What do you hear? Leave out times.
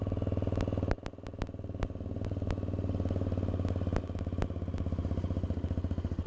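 Motorcycle engine running while riding, with a steady engine note.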